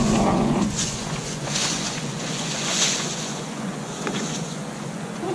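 Goats bleating at a pasture fence: a short, low call at the start and a higher, steady bleat near the end.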